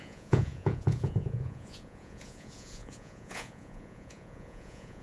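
A cat bumping and brushing against a desk microphone and its shock mount as it walks across the desk: a quick run of low thumps and rubbing about half a second in, lasting about a second, then a few faint taps.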